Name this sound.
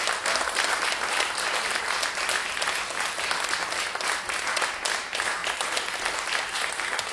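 audience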